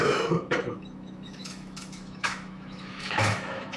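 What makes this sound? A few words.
cough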